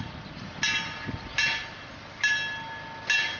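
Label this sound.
crossing bell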